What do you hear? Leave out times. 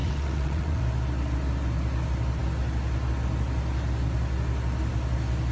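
Piling drill rig running steadily under load, a constant low drone of engine and hydraulics as the rotary head drills the string down into the ground.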